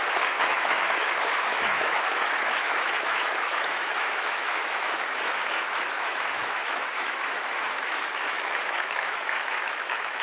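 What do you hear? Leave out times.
Audience applauding.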